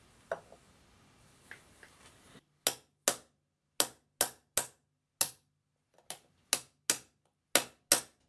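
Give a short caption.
Metal lathe cutting brass.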